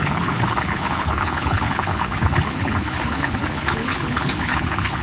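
Red, oily broth bubbling at a steady boil in a shallow pan on a portable gas stove, with many small irregular pops.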